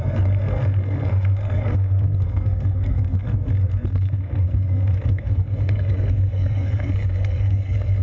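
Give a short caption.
Loud, steady low rumble of wind and road vibration on a seat-post-mounted GoPro Hero 2 while riding a bicycle.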